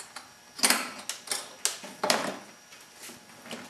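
A hard motorcycle saddlebag being unlatched and lifted off: a series of sharp knocks and clicks as the bag and its lid bump against the bike and mounts, about half a dozen over a few seconds.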